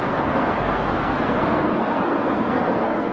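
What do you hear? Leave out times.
Alaska Airlines Embraer 175 regional jet climbing out after takeoff, its twin GE CF34 turbofans making a steady jet roar.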